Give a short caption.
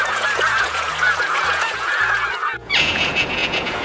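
A flock of domestic geese honking and calling over one another, many short overlapping calls.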